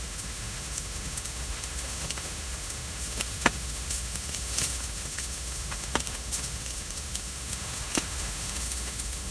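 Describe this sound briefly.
Bacon sizzling on a grill over a wood campfire, the fire crackling, with a few sharp pops scattered through.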